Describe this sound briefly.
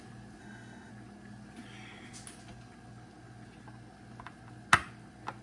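Small glass diffuser bottles handled on a countertop.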